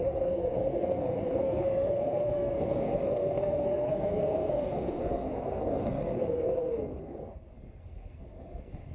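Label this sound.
wind noise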